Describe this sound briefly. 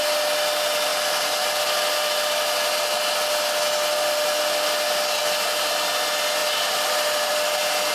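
Three-spindle CNC wood router running, its spindle routing a carved pattern into a wood panel: a steady spindle whine over the hiss of the cutter.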